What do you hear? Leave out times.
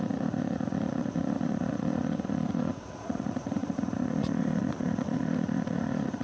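iQOO 7 smartphone's haptic vibration motor buzzing in rapid ticks, picked up by a lavalier microphone resting on the phone. It comes in short bursts early on as keys are tapped.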